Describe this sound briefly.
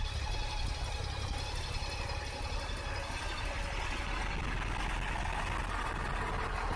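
Honda Gold Wing Valkyrie's 1832 cc flat-six engine idling steadily with a low, even rumble.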